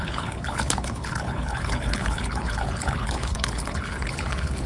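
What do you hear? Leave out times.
A conure bathing in a plastic tub under a thin running stream of water.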